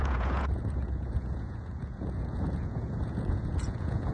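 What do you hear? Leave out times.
Wind rushing and buffeting against the microphone on a ship's open upper deck.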